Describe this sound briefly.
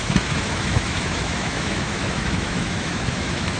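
Windstorm with heavy rain: a loud, steady rush of wind and rain, with gusts buffeting the microphone.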